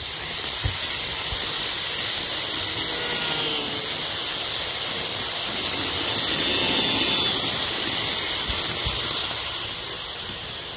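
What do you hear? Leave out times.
N-gauge model train running on sectional track: a steady high hiss of small wheels and motor on the rails that swells as the train runs close.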